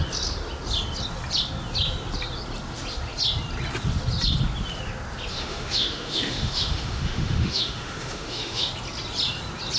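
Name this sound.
crow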